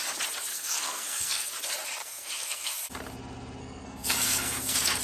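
Compressed air hissing from an air blow gun as a chainsaw is blown clean, in long bursts, with a break around the middle. About three seconds in, a motor starts up with a steady hum that keeps running.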